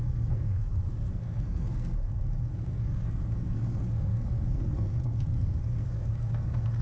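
Steady low rumble of the fishing boat's outboard motor running at trolling speed.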